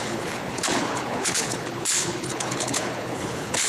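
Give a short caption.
Irregular sharp slaps and knocks of exhibition rifle drill: hands striking and catching a spinning wooden-stocked drill rifle.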